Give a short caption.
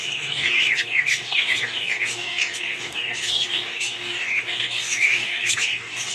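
A colony of Fischer's lovebirds chattering without pause, a dense mass of high chirps and squawks.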